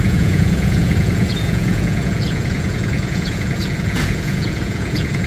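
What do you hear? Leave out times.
Steady rumble from a moving motorcycle: the engine hum is mixed with wind on the microphone.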